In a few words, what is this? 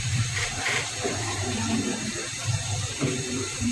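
frying food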